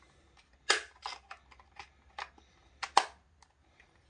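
Sharp plastic clicks and knocks as the battery compartment of a Serene CentralAlert bedside alarm-clock hub is closed up and the unit handled. The two loudest clicks come about a second in and just after three seconds, with lighter ticks between.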